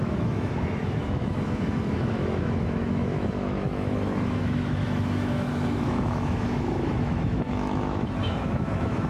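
Wind buffeting the camera microphone as a road bike rolls at speed in traffic. A motor vehicle's engine drones steadily through the middle of the stretch.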